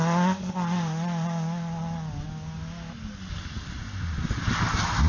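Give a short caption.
Rally car engine on a special stage, changing pitch with the driver's inputs.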